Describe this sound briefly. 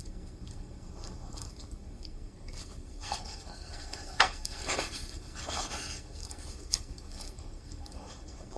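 Pages of a hardbound book being turned by gloved hands.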